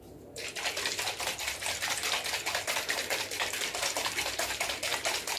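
Hands working briskly at a small object, a rapid rasping friction of many quick strokes that starts about half a second in and stops near the end.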